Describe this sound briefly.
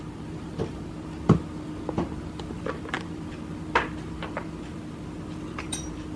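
Plastic food container's clip-on lid being unclipped and lifted off.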